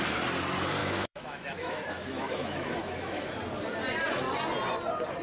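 A motor scooter's engine running as it passes close by. It cuts off abruptly, and a crowd of people chattering follows.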